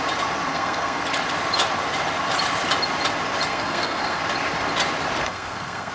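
Steady running noise of a car heard from inside the cabin, with a faint steady hum and a few scattered light clicks. The noise drops a little about five and a half seconds in.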